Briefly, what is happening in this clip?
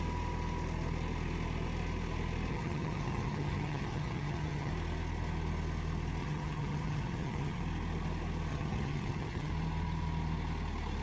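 Massey Ferguson 385 tractor's four-cylinder diesel engine running steadily while its front loader works brush.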